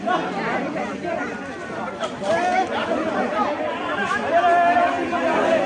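Several people talking and calling out at once, their voices overlapping. One voice is raised and held, louder than the rest, about four and a half seconds in.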